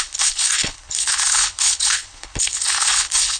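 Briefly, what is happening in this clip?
Curta mechanical calculator's crank being turned over and over.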